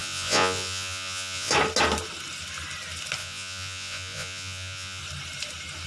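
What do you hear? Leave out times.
Chopped onions frying in hot oil in an aluminium pot, a steady sizzle as they turn reddish-brown.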